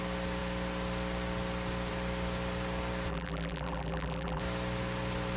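Steady electrical hum, several fixed tones together over a faint hiss, with a brief click right at the start.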